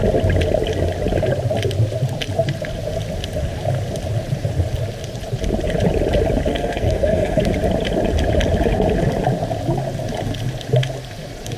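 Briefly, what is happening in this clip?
Scuba diver's exhaled bubbles from the regulator, heard through an underwater camera housing.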